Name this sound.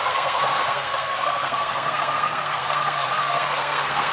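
snowblower motor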